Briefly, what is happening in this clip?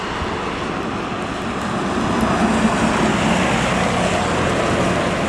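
A diesel coach bus approaches and drives past.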